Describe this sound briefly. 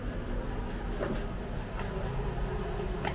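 Steady low rumble and hum of a gas stove burner firing under an iron kadai, with two or three light clinks of the metal ladle against the pan.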